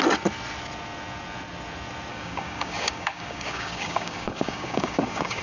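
Rustling and light clicks of a cable and a handheld plastic calibrator being handled while the cable is connected, with one sharp click about four and a half seconds in.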